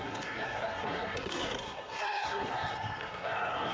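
Basketball bouncing on a hardwood court during live play, with short knocks from the ball and the loudest about one and a half seconds in.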